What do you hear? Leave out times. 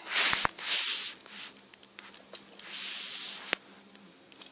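Die-cast toy cars being knocked and crashed together on carpet, with repeated hissing, crashing bursts of noise between the sharp knocks.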